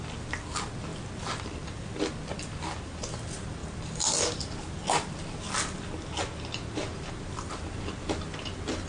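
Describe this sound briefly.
Close-miked crunchy eating of fried murukku.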